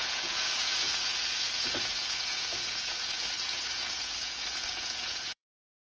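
Hot oil sizzling steadily in a steel pot as sliced onion and garlic fry with freshly added ginger-garlic paste, with a wooden spatula stirring. The hiss eases a little and cuts off suddenly near the end.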